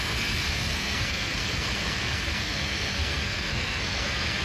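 Steady, loud rushing hiss from the dam intake's automated trash-rake machine as it travels along its track with its conveyor belt running. The noise is freakishly loud, and the belt is suspected of having brushes scraping it where it unloads.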